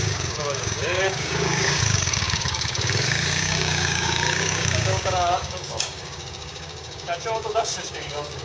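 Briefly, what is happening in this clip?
Honda Magna 50 with a Daytona bore-up cylinder, its small single-cylinder four-stroke engine rising and falling in revs as it is ridden slowly in tight circles.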